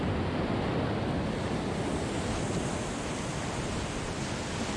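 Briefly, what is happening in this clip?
Whitewater river rapids rushing, a steady loud noise of moving water with no let-up.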